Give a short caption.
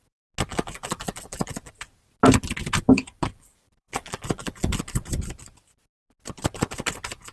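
A deck of oracle cards being shuffled by hand.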